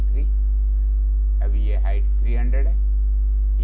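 Loud, steady electrical mains hum, with a ladder of fainter steady hum tones above it. A man's voice says a few short phrases over it: once at the start, once in the middle and once at the end.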